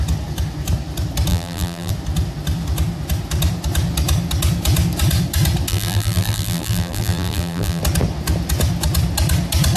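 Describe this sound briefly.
Small narrow-gauge diesel locomotive's engine idling with a rapid, regular knocking beat.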